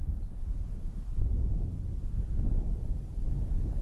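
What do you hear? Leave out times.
Wind buffeting the camera's microphone: a loud, gusty low rumble that rises and falls throughout.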